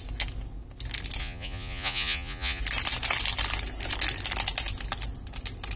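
Thin plastic wrapper around a stack of trading cards crinkling and crackling as fingers handle it and pick it open. Scattered crackles at first, turning into a denser run of them from about one and a half seconds in.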